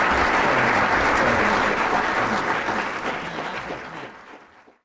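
Audience applauding, the clapping fading out over the last two seconds and then cutting off.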